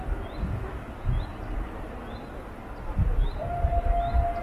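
Outdoor trackside ambience: wind buffeting the microphone with uneven low rumbles, and a small bird repeating a short, high, rising chirp about once a second. About three and a half seconds in, a steady distant tone starts and holds.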